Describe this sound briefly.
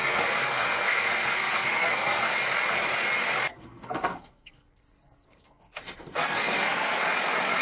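Handheld wet polisher grinding a terrazzo surface.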